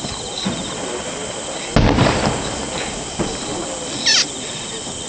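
Aerial firework shells bursting at a distance: one sharp boom about one and a half seconds in with crackling after it, then a softer thump. A steady high hiss runs underneath, and a short falling chirp comes near the middle.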